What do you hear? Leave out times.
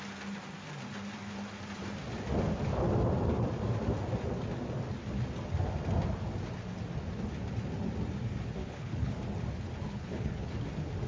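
Thunder rumbling over steady rain.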